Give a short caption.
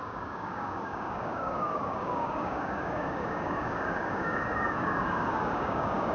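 City traffic rumble fading in, with a distant siren wailing in repeated slow rises and falls over it.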